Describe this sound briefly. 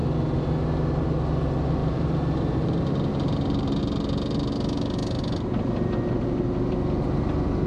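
Sawmill's engine running steadily.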